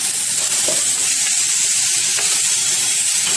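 Thin beef ribeye steaks sizzling steadily on a hot indoor grill, with a few light clicks.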